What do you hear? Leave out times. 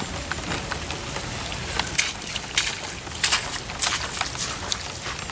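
Rubber boots splashing and sloshing through flooded, waterlogged grass, over steady rain and wind with many small sharp ticks.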